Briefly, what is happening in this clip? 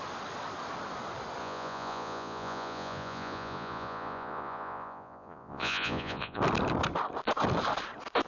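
High-power dual-deploy rocket heard from its onboard camera.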